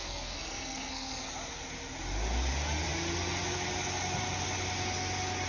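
An engine running, revving up about two seconds in and then holding at the higher speed.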